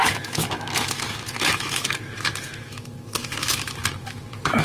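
Clear plastic parts bags crinkling and rustling as they are handled, in short scattered crackles with a quieter lull around the middle.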